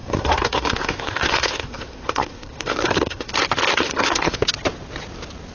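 Action figure packaging being handled and opened: irregular rustling and crinkling of cardboard and plastic, with scattered sharp clicks.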